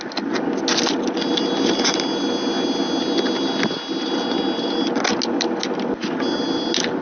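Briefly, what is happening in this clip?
Small metal parts of an HO model streetcar chassis handled and wiped with a paper towel: scattered light clicks and scrapes over a steady low background hum.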